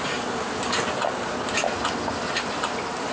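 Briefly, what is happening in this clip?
Honeybees buzzing around an open hive, with scattered light clicks and knocks of wooden frames being set back into the hive box.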